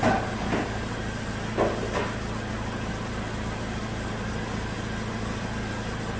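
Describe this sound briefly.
Chevrolet Malibu Hybrid's 2.4-litre four-cylinder engine idling steadily at about 620 rpm.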